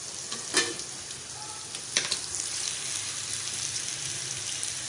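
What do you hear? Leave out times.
Bitter gourd pieces frying in oil in a wok, a steady sizzle over a low hum. A few sharp knocks come through it.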